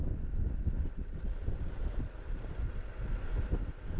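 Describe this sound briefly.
CFMoto 800 parallel-twin motorcycle running on the road, mixed with a heavy, uneven low rumble of wind on the microphone.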